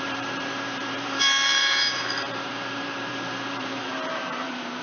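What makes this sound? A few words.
table saw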